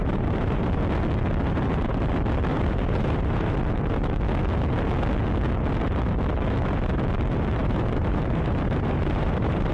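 Smart Roadster being driven, heard mostly as loud, steady wind buffeting on the microphone with the car's engine and road noise mixed in underneath.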